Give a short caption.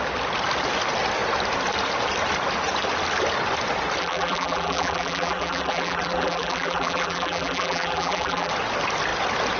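Shallow river running steadily over a stony bed, a constant rush of water with fine crackling ripples.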